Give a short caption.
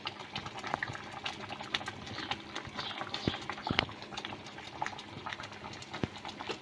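Chicken stew simmering in a clay pot: faint, irregular bubbling and popping of the broth.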